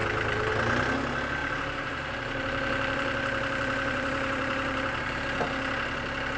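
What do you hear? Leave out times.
John Deere utility tractor's diesel engine running while its front loader works, the engine note shifting a few times as the revs and load change.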